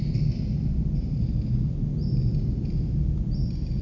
Charleroi, Belgique - Common Redstart
Into the 'AGC Roux' abandoned factory, an angry Common Redstart, longly shouting on different places of a wide hall.
Charleroi, Belgium